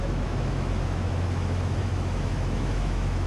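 A boat's engine running at a steady low hum under a steady rushing noise of wind and water.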